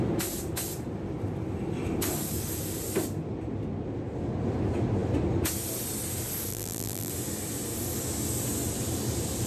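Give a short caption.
Compressed-air paint spray gun with a gravity-feed cup hissing as it sprays a coat onto a car body.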